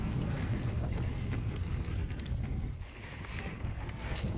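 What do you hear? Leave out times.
Wind rumbling on an action camera's microphone during a fast mountain bike descent, with the tyres running over dirt and the bike clattering often over roots and rocks.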